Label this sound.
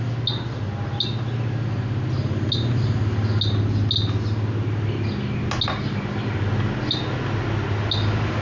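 transmitter beep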